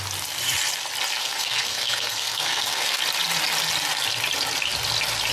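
Pike fish cakes shallow-frying in hot oil in a pan: a steady sizzle full of fine crackles.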